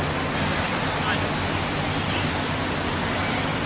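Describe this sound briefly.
Steady outdoor background noise, heaviest in the low range, with faint distant talking.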